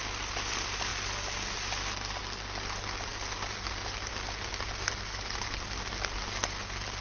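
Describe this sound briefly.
Steady rain falling, with scattered sharp ticks of single drops striking close by.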